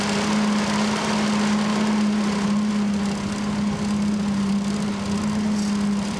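Small boat's motor running at a steady speed, a constant-pitched drone that doesn't change.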